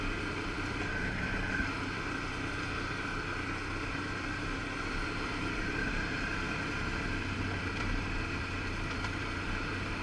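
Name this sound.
ATV engine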